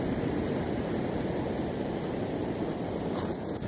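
Steady rushing noise of ocean surf on a sand-and-pebble beach, with a few faint clicks near the end.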